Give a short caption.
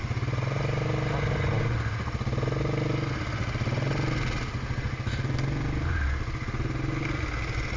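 ATV engine running under load as the quad wades through deep water, its note rising and falling with the throttle.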